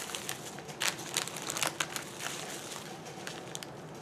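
Clear plastic wrapping crinkling and crackling as it is handled and opened, with scattered sharp crackles that thin out and grow fainter after about two seconds.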